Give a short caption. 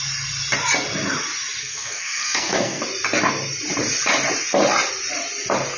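Mutton sizzling in a wide metal kadai as the splash of meat stock just added boils off.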